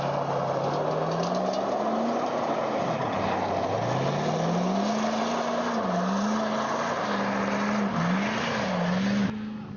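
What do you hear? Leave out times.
Car engine being revved hard, its pitch climbing and dropping again and again, over steady tyre noise on the dirt road.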